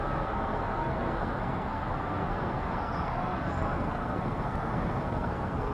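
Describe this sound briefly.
Street ambience on a town square.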